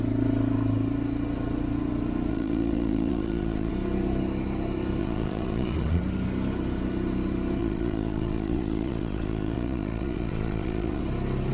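Honda 400EX ATV's single-cylinder four-stroke engine running steadily under way on a dirt trail, with a brief dip in engine speed about halfway through.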